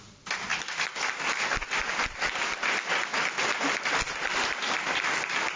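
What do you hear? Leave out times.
Audience applauding.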